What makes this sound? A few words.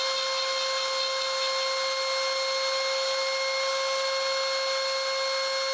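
CNC router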